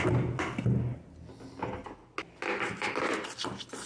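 Spatula scraping and knocking against the rim of a metal cake pan: a cluster of sharp knocks and scrapes in the first second, then another run of scraping and taps about two and a half seconds in.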